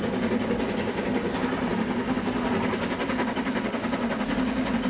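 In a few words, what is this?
steam locomotive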